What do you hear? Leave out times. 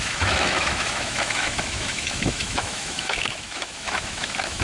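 Hard plastic EventDeck Ultra floor panels clicking, knocking and scraping on asphalt as they are lifted, carried and set down, over a steady outdoor hiss.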